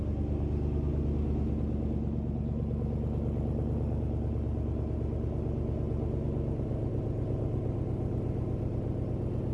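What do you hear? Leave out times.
2020 Ram 1500's 5.7-litre Hemi V8 idling steadily just after a cold start, a deep, loud exhaust note through a muffler- and resonator-deleted exhaust with 5-inch tips.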